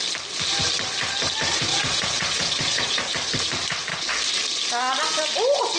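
Knife chopping quickly on a cutting board, about five strokes a second, over the steady sizzle of chicken frying in a pot. Near the end a voice rises and falls briefly.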